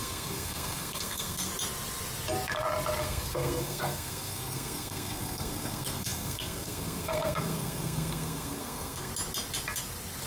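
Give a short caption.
Deep-frying chicken: the oil bubbles quietly while a wire spider strainer lifts fried pieces out of a cast-iron kadai, with scattered metal clinks and scrapes.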